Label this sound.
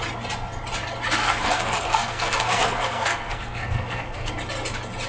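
paper wrapper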